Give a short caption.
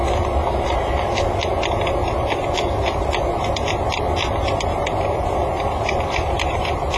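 Peregrine falcon picking up and swallowing small stones from the gravel floor of a nest box.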